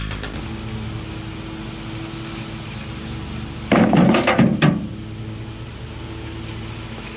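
Fieldstones knocking together in a quick run of hard clacks lasting about a second, starting about three and a half seconds in, over a steady low mechanical hum.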